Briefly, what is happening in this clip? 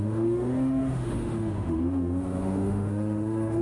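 Car engine heard from inside the cabin, accelerating hard on a race track: the pitch climbs and drops back several times as it goes up through the gears.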